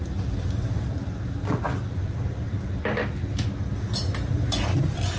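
A metal spoon knocking and scraping against a cooking pan several times while spices are stirred in the pan, with a faint steady hum underneath.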